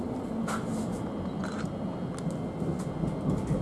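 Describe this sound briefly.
Running noise inside a moving Thameslink Class 700 electric train carriage.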